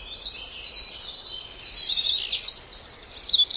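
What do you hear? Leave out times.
Several songbirds singing at once.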